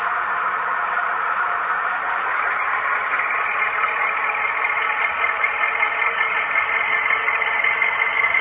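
Sound decoder in a model Class 05 diesel shunter playing the recorded engine of the real D2595 through the model's small loudspeaker. It is a clattering diesel engine with no bass. About two and a half seconds in it rises in pitch as it revs up, and it pulses more strongly toward the end.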